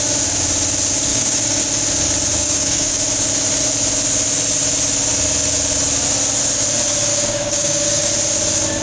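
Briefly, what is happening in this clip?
A steady mechanical hum with hiss over it.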